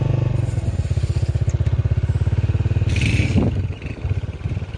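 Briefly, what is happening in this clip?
Motorcycle engine running steadily as it rides along a road, a loud, even hum.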